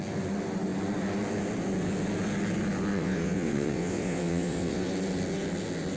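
A pack of 250 cc motocross bikes racing away from the start line, many engines running together, loud and steady.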